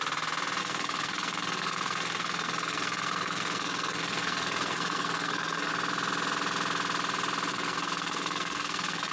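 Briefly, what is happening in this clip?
An engine running steadily at constant speed while the EZ-Lift is unloaded, with a steady high whine over the drone.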